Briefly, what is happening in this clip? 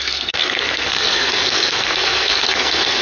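Masala-coated cauliflower pieces deep-frying in hot oil in a large aluminium wok.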